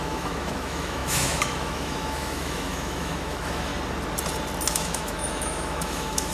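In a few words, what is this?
machinery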